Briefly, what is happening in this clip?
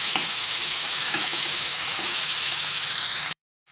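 Ivy gourd pieces sizzling in hot coconut oil as they are stirred with a spatula, with a few light scrapes of the spatula on the pan.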